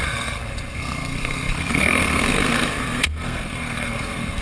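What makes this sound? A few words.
motorcycle engine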